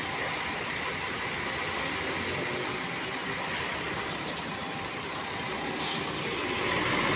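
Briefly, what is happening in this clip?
City bus engines running in a bus terminal as steady mechanical noise.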